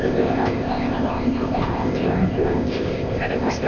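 Indistinct chatter of people talking, with no clear words.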